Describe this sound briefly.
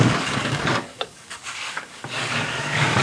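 A small wooden cabinet being turned and shifted by hand on a tabletop.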